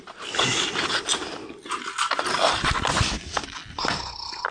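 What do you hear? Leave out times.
Irregular crunching, rustling handling noise with several sharp clicks as small plastic toy figures are moved and tapped about on a wooden floor.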